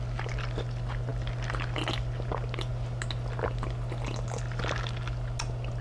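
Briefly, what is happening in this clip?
Close-up eating sounds: crab legs being cracked open and the meat chewed.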